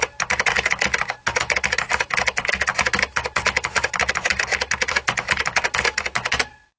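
Fast typing on a computer keyboard: a dense run of keystrokes, many a second, with a brief pause about a second in, stopping shortly before the end.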